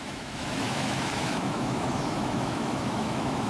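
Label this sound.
waterfall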